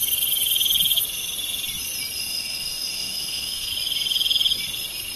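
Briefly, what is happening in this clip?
Chorus of crickets and other field insects, chirping and trilling steadily.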